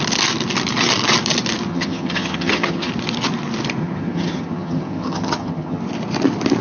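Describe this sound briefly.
Foil pouch and inner wrapper of a freeze-dried astronaut ice cream sandwich crinkling as it is unwrapped by hand.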